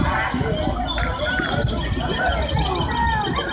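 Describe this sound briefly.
Sideline sound of a youth football match: many overlapping high shouts and calls from players and spectators, with scattered low thumps.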